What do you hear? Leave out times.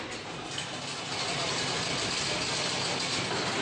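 Automatic chain-link fence machine running in a repeating cycle.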